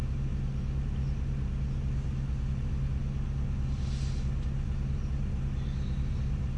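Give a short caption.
Tadano all-terrain crane's diesel engine running steadily, heard from inside the operator's cab as an even low drone.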